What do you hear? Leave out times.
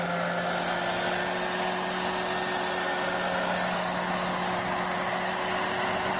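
Two radio-controlled scale model helicopters flying together, their motors and rotors giving a steady whirring drone that swells and shifts in tone as they move past and away.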